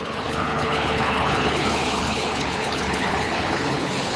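Heavy trucks passing close by on a highway: a rush of road noise that swells over the first second and slowly dies away, with a low engine drone under it.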